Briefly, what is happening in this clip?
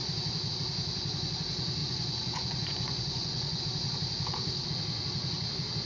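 Yamaha Sniper 150's single-cylinder engine idling steadily with a fast, even pulse. A few sharp metallic clicks from the crossbar and its bolts being handled.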